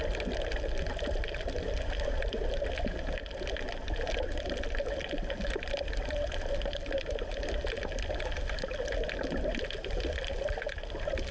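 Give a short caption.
Underwater ambience recorded by a camera below the surface: a steady, muffled watery rush with a low rumble and many faint scattered clicks.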